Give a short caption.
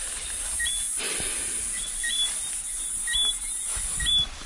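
Night-time chorus of small animals.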